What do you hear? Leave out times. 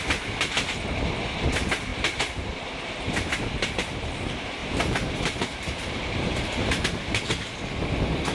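Passenger train in motion, heard from an open coach window: the coach's wheels rumble and clatter over the track with many irregular clicks, over a steady rushing noise.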